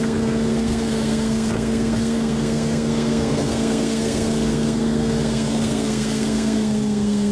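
Sutphen powerboat's engine running at a steady cruising pitch, its note sliding slightly lower near the end as the throttle eases. Wind buffets the microphone.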